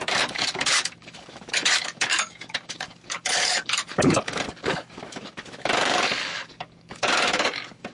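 Metal clicks, clanks and scraping of a steel tube chopper frame being set up in its steel welding jig: parts knocked into place and a steel axle slid through the axle-plate slots, with several scrapes and a heavier knock about three and a half seconds in.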